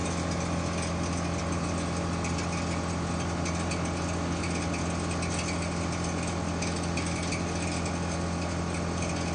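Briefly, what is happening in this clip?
Atlas Copco SF6 FF oil-free scroll air compressor running with a steady hum and hiss.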